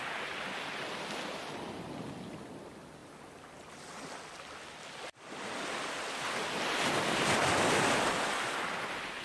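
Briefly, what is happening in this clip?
Ocean surf.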